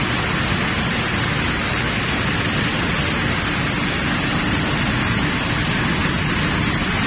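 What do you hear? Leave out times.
Twin-screw food extruder line running: a loud, steady, even machinery noise of motors and drives, with no change in pitch or level.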